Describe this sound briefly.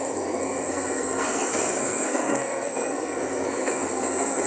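Komatsu PC200 hydraulic excavator working, its diesel engine and hydraulics running steadily as the arm moves and the machine travels on its steel crawler tracks. A high squeal rises and falls throughout, with occasional sharp clanks.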